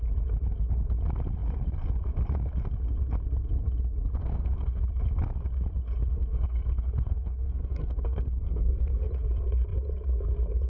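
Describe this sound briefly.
Mountain bike ridden over a rough, rocky dirt trail, heard from a handlebar-mounted GoPro: a loud, steady low rumble of wind and tyres on dirt, with frequent small rattles and knocks from the bike.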